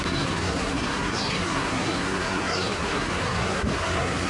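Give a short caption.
Outdoor ambience: small birds chirping over a steady background hiss.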